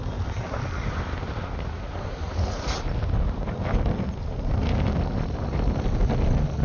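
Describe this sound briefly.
Low, uneven rumble of a vehicle travelling on a road, with wind buffeting the microphone.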